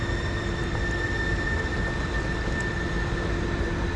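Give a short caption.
Rushing creek water with a steady mechanical hum over it: a low drone and a thin, high, even whine that hold throughout.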